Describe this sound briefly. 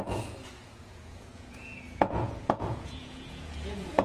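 A steel meat cleaver chops goat meat on a thick wooden chopping block.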